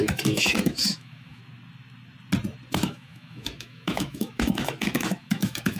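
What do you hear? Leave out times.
Typing on a computer keyboard.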